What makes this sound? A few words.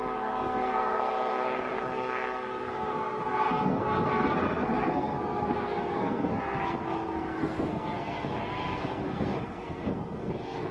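gyroplane engine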